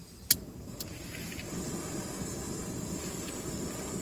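Piezo igniter of a small canister-top backpacking gas stove clicking twice, about half a second apart, then the burner lighting and running with a steady low rush of flame.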